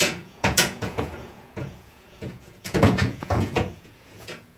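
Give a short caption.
A flyscreen frame being handled and fitted into an awning window frame. It gives irregular knocks, clicks and rattles as it bumps and seats against the window frame.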